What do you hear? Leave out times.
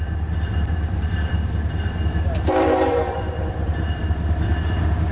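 A double-stack container freight train passes close by with loud, steady wheel-on-rail noise.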